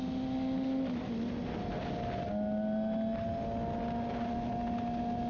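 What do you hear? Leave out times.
BMW S1000RR's inline-four engine running at cruising speed from the rider's seat, its pitch climbing slowly under throttle.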